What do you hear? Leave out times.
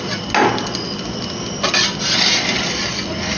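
A metal pizza turning peel scraping and rubbing against the stone floor of an Ooni Koda pizza oven as the pizza is lifted and turned, in three spells of scraping with a couple of short knocks between. A steady faint hum runs underneath.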